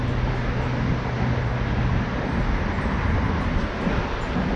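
Road traffic on a concrete road bridge: a steady rumble and tyre noise, with a low engine hum that fades about two seconds in.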